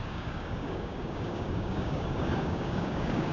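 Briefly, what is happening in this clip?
Steady wind buffeting the microphone over waves washing against the jetty rocks.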